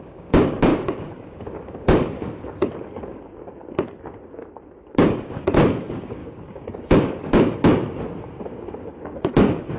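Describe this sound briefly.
A 36-shot, 1.2-inch fireworks cake firing its aerial shells in steady succession.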